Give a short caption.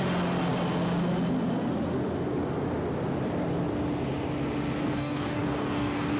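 Heavy oversize-load trucks passing close by at highway speed: a loud rush of engine drone with tyre and wind noise.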